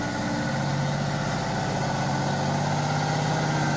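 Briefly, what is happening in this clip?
Ural 6x6 truck's diesel engine working steadily as the truck wades through flood water, growing louder as it comes close.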